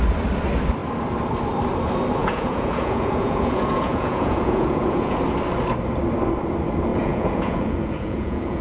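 Tram running on rails: a steady rumble and rattle of wheels on track. The sound changes abruptly about half a second in and again about five and a half seconds in.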